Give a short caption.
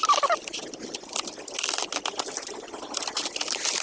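Dry split-bamboo strips clicking, tapping and rustling against each other as they are woven by hand into amakan matting. Chickens cluck in short bursts several times.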